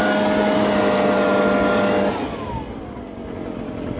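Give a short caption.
Echo PB-580T backpack leaf blower's two-stroke engine and fan running, with a rush of air. It runs steadily, eases back.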